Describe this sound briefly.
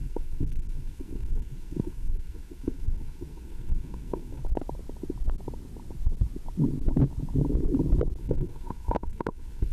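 Stomach gurgling and rumbling picked up through a stethoscope microphone pressed to the belly.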